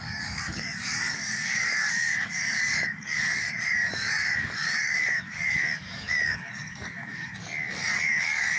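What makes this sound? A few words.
crow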